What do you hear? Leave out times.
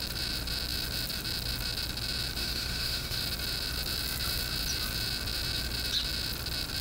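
Steady high-pitched whine with a low hum under it, broken by a handful of short high chirps from small garden birds at a bird table.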